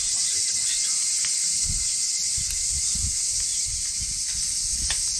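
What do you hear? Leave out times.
Steady high drone of a cicada chorus over a small wood fire crackling in a folding fire grill, with a few sharp pops. Several low thumps.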